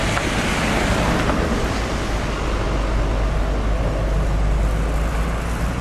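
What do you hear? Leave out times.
Road traffic on a slushy, snow-covered street: cars passing with a steady hiss of tyres on the wet road, swelling and easing off a few times.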